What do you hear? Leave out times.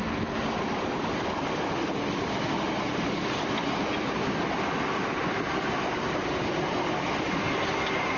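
Southeastern Class 465 Networker electric multiple unit running past close by: a steady rush of wheels on rail with a few sharp clicks.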